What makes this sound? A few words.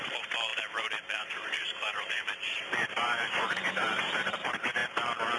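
helicopter cannon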